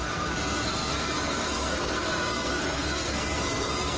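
Steady drone of distillery process equipment: a deep hum with several steady whining tones over it.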